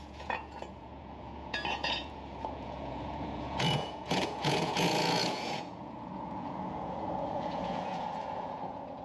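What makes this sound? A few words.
drill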